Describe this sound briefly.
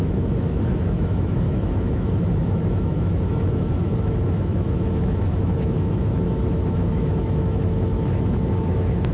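Airbus A320 cabin noise in flight: a loud, steady engine drone with a low rumble and a few steady whining tones.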